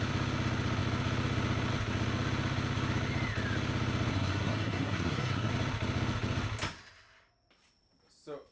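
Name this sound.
motorcycle engine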